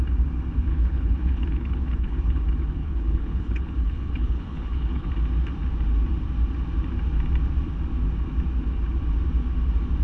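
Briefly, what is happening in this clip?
Wind rushing over the microphone of a camera mounted on a hang glider's wing in flight: a steady low rumble.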